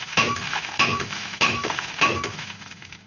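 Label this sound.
hammer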